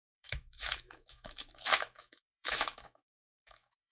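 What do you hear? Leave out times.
Foil trading-card pack wrapper being torn open and crinkled by hand, in about four short crackling bursts.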